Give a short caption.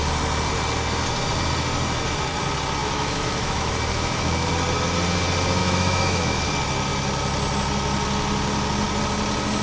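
Scania DSC9 260 hp diesel engine of a Scania CN94UA OmniCity articulated bus pulling away and accelerating, heard on board.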